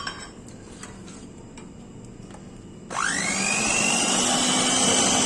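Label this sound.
hand mixer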